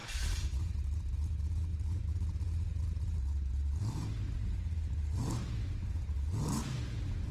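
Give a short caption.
Holden VR Clubsport V8 fires up through its existing twin exhaust with Hurricane mufflers and a rear muffler.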